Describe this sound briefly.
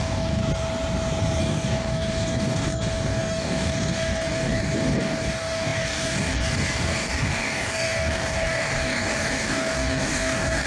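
Bombardier CRJ regional jet's rear-mounted turbofan engines running at taxi power: a steady whine over a continuous rush.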